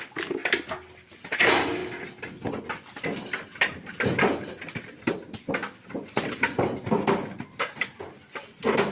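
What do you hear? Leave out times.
Husked coconuts being dropped and tossed by hand into woven bamboo baskets.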